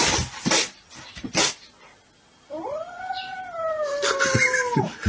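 A kitten giving one long, drawn-out meow that rises a little, holds and trails off, after a few short knocks in the first second and a half.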